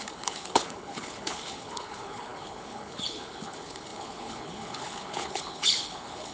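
Handling noise as a toddy tapper's climbing loop and gear move against a palm trunk: a sharp knock about half a second in, and a short rustling scrape near the end.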